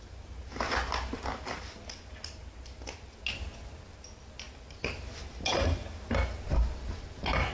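Light clicks and knocks of hands handling a small hand arbor press and its metal slug-die parts: a few scattered ones, then a cluster of sharper knocks from about four and a half seconds in.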